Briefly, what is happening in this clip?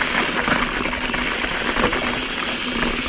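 Mountain bike riding fast over a rocky dirt fire road: tyres crunching on gravel and the bike rattling over the bumps, with wind rushing over the microphone.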